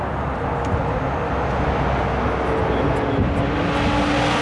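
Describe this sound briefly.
Mini John Cooper Works WRC rally car at full speed on a gravel stage, its 1.6-litre turbocharged four-cylinder engine revving hard.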